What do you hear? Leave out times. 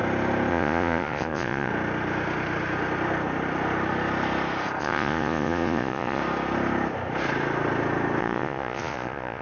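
Yezdi Roadster's 334 cc single-cylinder engine under way, its pitch climbing in several pulls, each broken by a sharp drop as the throttle is eased or a gear changes.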